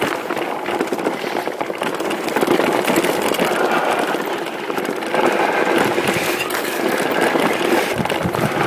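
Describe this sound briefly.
Mountain bike riding fast down dirt and rocky singletrack: steady tyre and trail noise with frequent knocks and rattles over bumps. It is muffled and scratchy, heard through a phone microphone tucked inside a cycling jersey, with fabric rubbing against it.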